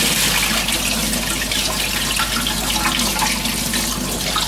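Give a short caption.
Water poured from a plastic measuring jug into an empty glass aquarium, splashing onto a piece of clay flower pot laid on the gravel.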